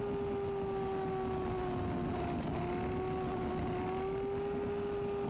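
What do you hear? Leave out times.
Car engine heard from the cabin, sped up with the time-lapsed picture so it sounds high-pitched and fast.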